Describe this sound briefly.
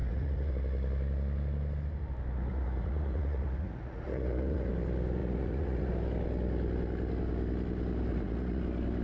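Heavy diesel truck engine running hard under load.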